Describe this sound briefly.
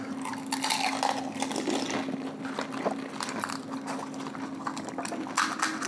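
Crisp panipuri shells cracked open and bitten, with irregular crunching and chewing. A steady low hum runs underneath.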